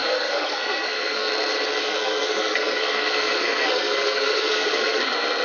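Electric hydraulic pump of a 1:14.5 scale Wedico CAT 345 D LME RC excavator whining steadily as the machine digs, with one sharp click about two and a half seconds in.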